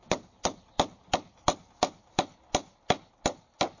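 A hammer striking the wooden frame of a shed door, light even blows at about three a second.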